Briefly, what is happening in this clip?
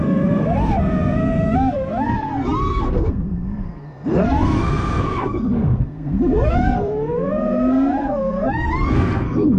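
FPV quadcopter's electric motors whining.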